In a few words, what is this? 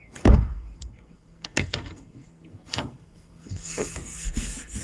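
filler spreader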